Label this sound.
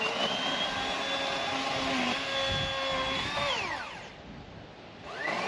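chainsaw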